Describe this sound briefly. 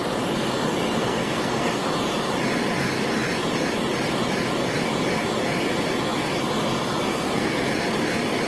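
Handheld gas torch flame running with a steady hiss, heating the steel trunk lid to melt a stick of body solder into a rust hole.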